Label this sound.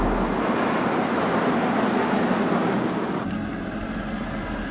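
car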